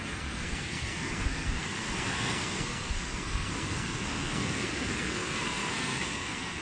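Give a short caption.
Small waves breaking and washing up on a sandy beach.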